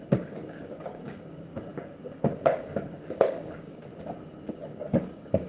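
Pizza dough being kneaded by hand on a plastic sheet over a counter: irregular slaps and knocks as the dough is lifted, folded and pressed down.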